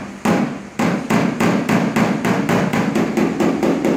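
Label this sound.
hammer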